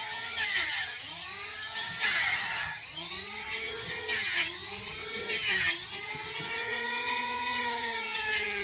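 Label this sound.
electric planer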